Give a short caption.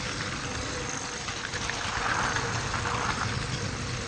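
LEGO Power Functions train motors running the locomotive along, a steady whine that wavers a little in pitch, over a constant rattle of plastic wheels on LEGO track.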